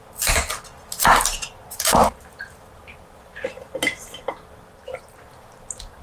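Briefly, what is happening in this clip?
Chinese cleaver chopping a green pepper on a thick wooden chopping board.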